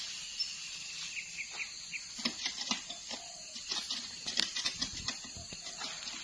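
Irregular light cracks, clicks and rustling, with a short run of high chirps about one to two seconds in.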